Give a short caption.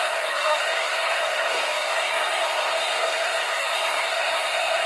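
Electric arc welding inside a steel trommel drum: a steady hiss from the arc, with a faint constant whine under it.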